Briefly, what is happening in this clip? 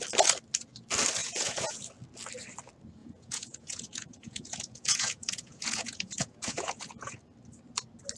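Sealed baseball card packs crinkling and rustling as they are pulled out of a cardboard hobby box and stacked by hand. The crackles come irregularly.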